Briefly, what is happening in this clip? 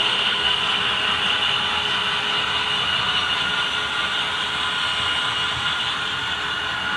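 HO scale freight cars rolling past on model track: a steady rolling rumble with a high, steady whine, getting slowly quieter.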